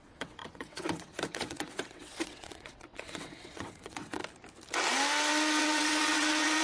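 Personal bullet-style blender: several clicks and knocks as the filled cup is fitted and locked onto the base, then about five seconds in the motor starts, quickly rises to a steady whine and runs for nearly three seconds, blending chillies, garlic and oil into a sauce, cutting off near the end.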